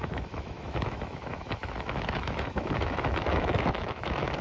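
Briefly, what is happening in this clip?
Wind buffeting the microphone at the open door of a moving train, over the steady rumble of the LHB passenger coach running along the track.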